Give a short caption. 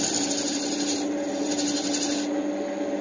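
Wood lathe running with a steady motor hum while a turning tool cuts into the spinning wood blank.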